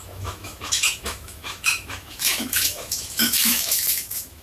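Mealtime eating noises: wet chewing, smacking and slurping of noodles, in short irregular bursts, with metal chopsticks clicking against the dishes, one sharp click about three and a half seconds in.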